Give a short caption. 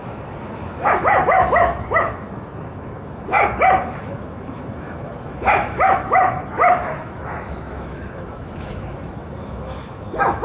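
A dog barking in scattered volleys of one to several quick barks. Under the barks runs a steady, high insect trill.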